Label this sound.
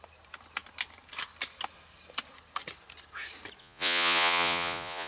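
shotgun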